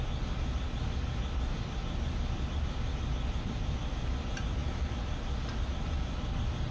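Steady low rumble with a hiss over it, and a faint tick about four and a half seconds in.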